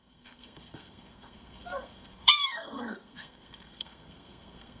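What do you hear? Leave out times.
Three-and-a-half-week-old puppies giving sharp, high puppy barks while they tussle.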